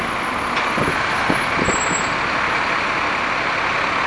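Steady traffic noise from cars and a city bus passing close by, with a few short low thumps between one and two seconds in.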